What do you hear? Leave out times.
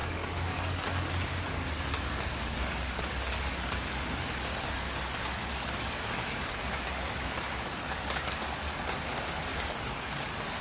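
Steady rain falling on a city street, with the hiss and low rumble of traffic on wet pavement.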